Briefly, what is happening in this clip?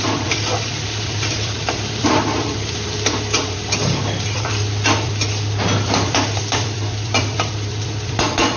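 Sliced onions sizzling and frying in hot oil in a black kadai, over a steady low hum.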